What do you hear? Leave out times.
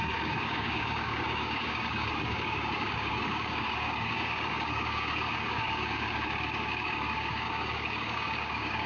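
Massey Ferguson 241 tractor's three-cylinder diesel engine running steadily under load as the tractor pulls a puddler through flooded paddy mud.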